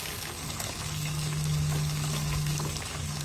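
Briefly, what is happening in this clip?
Small whole fish deep-frying in a tray of hot oil, a steady sizzling crackle.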